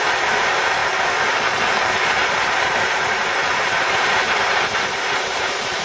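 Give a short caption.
Handheld gas blowtorch burning with a steady hiss, its flame heating a lead fishing weight held in pliers.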